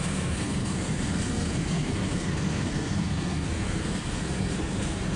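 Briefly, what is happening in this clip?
Norfolk Southern mixed freight train's cars rolling past: a steady, unbroken noise of freight-car wheels on the rails.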